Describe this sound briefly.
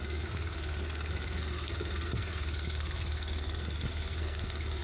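ATV engine running at low speed, heard from the machine itself.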